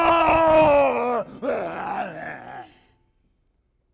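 A loud, drawn-out groaning howl from a human voice playing an unseen creature, sliding slightly down in pitch and breaking off about one and a half seconds in, then a shorter second groan. It is passed off as a dog's howl.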